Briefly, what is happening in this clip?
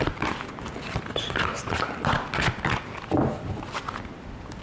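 Lenormand cards being shuffled and handled in the hand.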